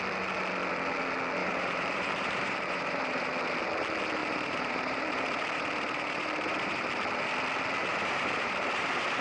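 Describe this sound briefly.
KTM 1050 Adventure's V-twin engine running on the move, its pitch rising and falling, under a steady rush of wind and road noise on a low-mounted action camera.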